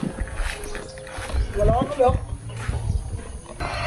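A cow in a livestock truck lowing in a low, drawn-out moo that starts about one and a half seconds in.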